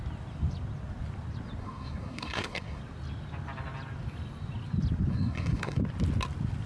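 Outdoor ambience with birds chirping, a few sharp snaps, and rustling of plants being handled and picked from about four and a half seconds in.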